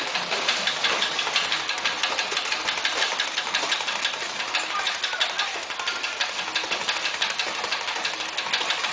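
Speed bag being punched with boxing gloves: a fast, steady rattle of knocks as the bag rebounds off its platform, several strikes a second.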